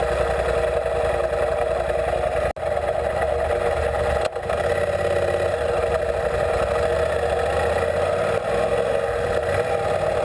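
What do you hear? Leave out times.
Dual-sport motorcycle riding slowly with its engine running steadily, heard close up from the bike itself, engine and road noise mixed into a steady drone.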